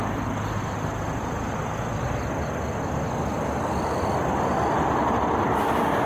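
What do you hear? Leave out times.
A 115 series electric multiple unit approaching on the rails, its running noise swelling and fading a few times and growing steadily louder as it nears. Faint insect chirping goes on behind it.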